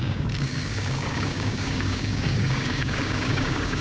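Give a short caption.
A steady low rumble of wind on the camera microphone mixed with mountain bike tyres rolling at speed over a dry dirt trail.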